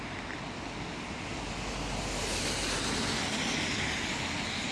Sound effects > Vehicles
Car driving 14
Car sound recorded outdoors in Hervanta, Tampere using an iPhone 14 Pro. Recorded near a city street on a wet surface for a university vehicle sound classification project.
car, drive, engine, hervanta, outdoor, road, tampere